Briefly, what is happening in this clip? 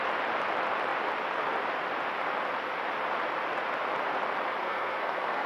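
Steady rush of airflow and propeller noise picked up by a small fixed-wing drone's onboard camera in flight.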